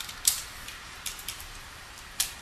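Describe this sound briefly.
Computer keyboard keystrokes: a handful of sharp, scattered key clicks.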